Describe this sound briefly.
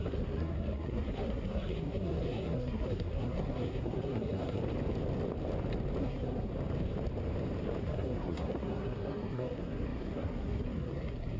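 Car driving along a road.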